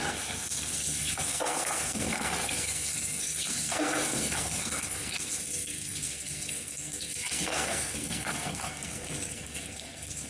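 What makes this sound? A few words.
spoon on pan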